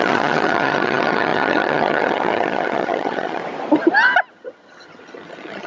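Steady rush of a river's flowing water. About four seconds in there is a short high-pitched vocal sound, then the sound cuts out suddenly and slowly fades back in.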